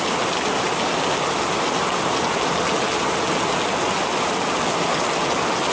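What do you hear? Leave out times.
Steady rain falling in a dense, even hiss.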